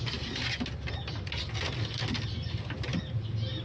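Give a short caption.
Rustling and soft knocks of a handheld phone being carried and moved about, with faint birds calling in the background.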